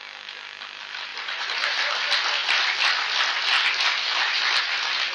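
Audience applauding: the clapping builds from about half a second in, is loudest in the middle and tapers off toward the end.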